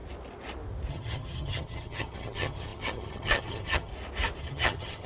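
Hand saw cutting across a wooden strip, in a steady rhythm of short rasping back-and-forth strokes: the strip is being cut to length.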